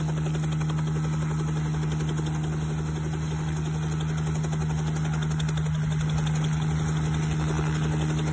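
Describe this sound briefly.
Bell 47G-3B-2 helicopter in a low hover: its piston engine and two-blade main rotor running steadily, growing a little louder as it goes on.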